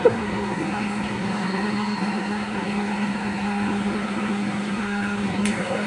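Electric mini loader's hydraulic pump motor running with a steady hum under heavy load as it tries to lift logs beyond its rated 400 kg capacity.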